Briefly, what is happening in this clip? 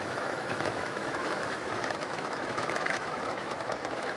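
OO gauge model train, two Class 66 locomotive models hauling passenger coaches, running past at track level.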